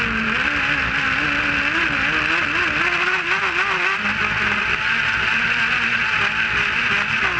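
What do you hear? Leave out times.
Kart cross's 600 cc motorcycle engine racing at high revs, heard onboard.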